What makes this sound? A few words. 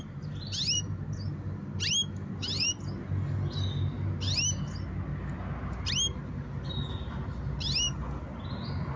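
canary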